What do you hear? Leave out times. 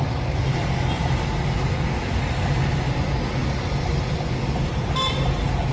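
Steady low drone of a car driving through city traffic, heard from inside the cabin, with short car horn toots from surrounding traffic.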